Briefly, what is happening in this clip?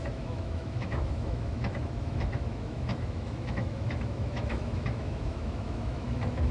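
Onboard running sound of Seibu train set 263F.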